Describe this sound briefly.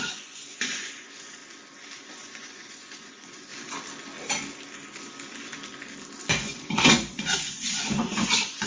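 A wok spatula scrapes and clatters against a steel wok as fresh rice noodles are stir-fried, with a faint sizzle between strokes.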